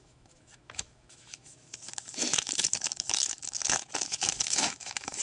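Foil wrapper of a trading card pack being crinkled and torn open: a few light clicks at first, then dense crinkling from about one and a half seconds in.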